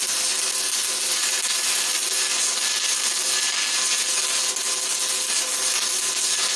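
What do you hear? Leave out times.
Stick (MMA) welding arc from a DEKO 200 inverter welder: an electrode burning in a steady, crackling hiss.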